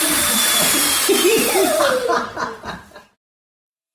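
Battery-powered toy drill whirring with a steady high whine, then winding down with falling pitch about two seconds in as it is switched off. A toddler giggles and babbles over it.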